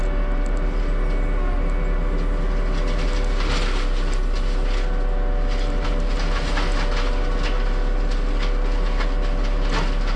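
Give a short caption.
Diesel land-clearing machinery running steadily under load, with scattered sharp cracks and snaps of brush and wood breaking.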